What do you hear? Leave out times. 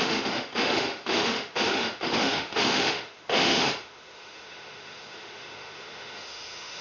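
Rigonda Symphony radio being tuned by hand across the band.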